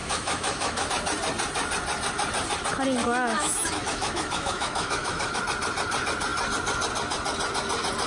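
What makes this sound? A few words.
engine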